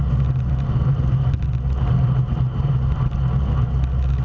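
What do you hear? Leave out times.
Steady wind rush and road rumble on a bike-mounted action camera's microphone while riding a road bicycle at racing speed.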